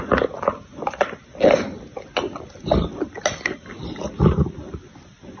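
A Boerboel chewing and gnawing on a chew, with irregular crunches and clicks of teeth on the chew and a few dull low thuds.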